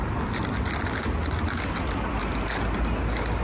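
Crisp packet being handled, giving a few short, sharp crinkles, over a steady low rumble.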